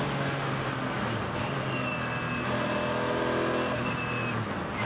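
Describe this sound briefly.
Porsche 996 Cup car's flat-six engine heard from inside the cockpit at racing speed.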